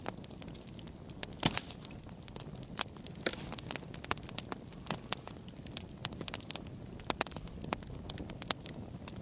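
Open wood campfire crackling and popping, with sharp irregular snaps, the loudest about one and a half seconds in, over a low steady rush of burning.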